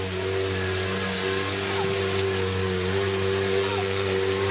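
Polaris RZR side-by-side's engine held at steady high revs under full throttle as it climbs a muddy slope with its wheels spinning, over a rush of noise from the tyres and flung mud. The revs begin to drop at the very end.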